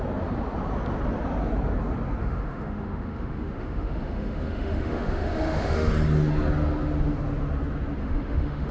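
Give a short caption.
Street traffic noise.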